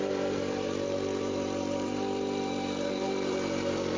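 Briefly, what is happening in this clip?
Honda Commercial walk-behind petrol lawn mower running steadily while cutting grass.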